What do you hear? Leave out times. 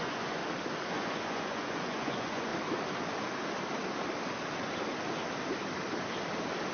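Shallow rocky river running over stones and small riffles.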